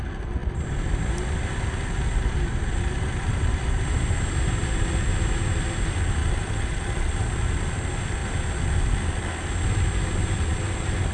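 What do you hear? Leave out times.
Small electric motor and propeller of a GWS Slowstick model plane running steadily in flight, heard from on board: a constant drone with a thin high whine, over a heavy low rumble of rushing air.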